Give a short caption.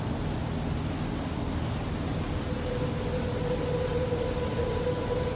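Steady mechanical rumble with a constant mid-pitched hum, as of a running vehicle or motor.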